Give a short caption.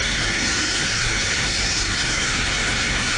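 Kart engine running steadily under race load, heard from on board, with the tyres giving short high squeals several times as the kart slides through corners on the slick indoor track surface.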